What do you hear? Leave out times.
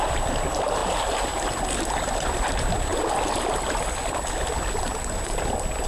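Small sea waves washing over a pebble beach.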